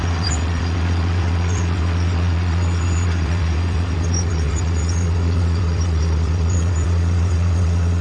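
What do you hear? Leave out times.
Crawler bulldozer's diesel engine running steadily while it clears land.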